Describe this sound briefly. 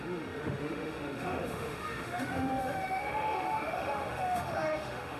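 Indistinct chatter of riders in a boat on a dark ride's indoor waterway, over a steady low hum.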